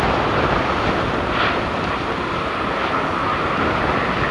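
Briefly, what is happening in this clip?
Lava fountaining and spattering from an erupting fissure vent.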